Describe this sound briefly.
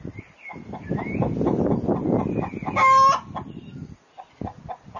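A flock of hens clucking in quick runs.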